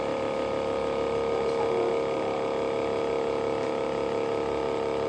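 Small tabletop cotton candy machine running: its electric motor spins the heated sugar head with a steady hum at an unchanging pitch.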